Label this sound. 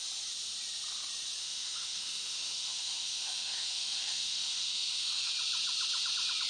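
insects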